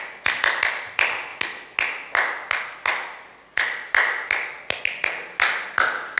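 One person clapping flamenco palmas in a fandango rhythm: sharp single hand claps about three a second, with some quicker doubled claps and a short break a little before halfway. Each clap rings briefly in the hall.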